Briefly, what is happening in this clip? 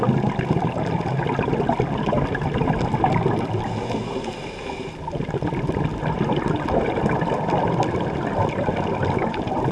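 A scuba diver breathing through a regulator underwater.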